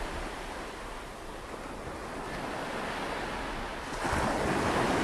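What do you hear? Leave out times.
Ocean surf.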